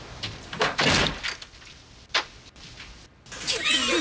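A front door being shut: a solid thud about a second in, followed by a lighter knock a little over a second later.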